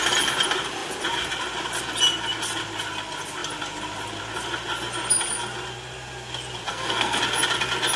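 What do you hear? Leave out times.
Small crawler bulldozer's diesel engine running.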